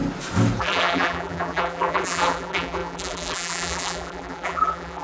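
A few short noisy sounds of household things being handled, such as a cupboard or door opening and closing. The loudest comes about half a second in, with several more spaced about a second apart.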